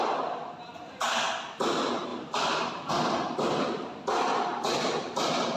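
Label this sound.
hammer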